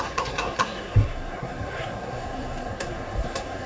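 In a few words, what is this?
whisk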